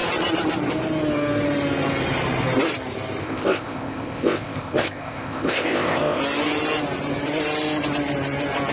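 Dirt bike engines running at high revs in traffic. The engine note sags gradually, breaks into a few short, sharp bursts around two and a half to four and a half seconds in, then climbs again as the throttle opens and holds steady.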